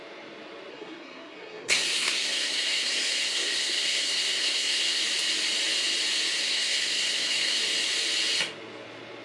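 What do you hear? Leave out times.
TIG welding arc held for a long-dwell spot weld on sheet metal.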